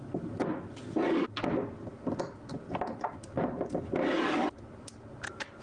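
Close-up handling of glass skincare dropper bottles and caps: a string of light clicks and taps, with two longer, louder rubbing sounds, about a second in and again past four seconds.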